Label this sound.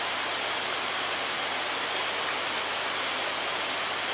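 running water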